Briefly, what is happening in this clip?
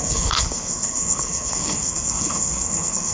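Insects, likely crickets, trilling steadily in a high, continuous drone. A single sharp knock.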